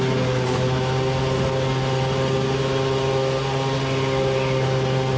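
A steady low drone of several held tones that do not change in pitch, with a few faint ticks.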